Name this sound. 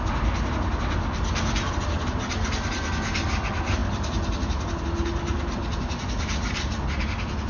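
paintbrush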